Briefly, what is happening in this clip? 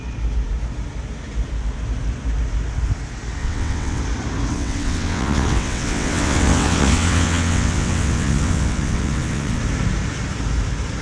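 Road traffic on a wet road.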